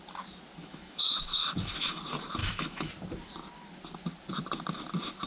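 Raccoons eating from a plastic bowl: wet chewing and smacking with many scattered small clicks. A louder noisy burst comes about a second in and lasts under a second.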